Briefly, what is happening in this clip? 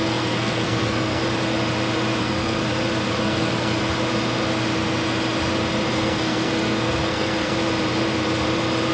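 Diesel engine of a heavy equipment machine running at a steady speed, a constant hum with a fixed whine over it.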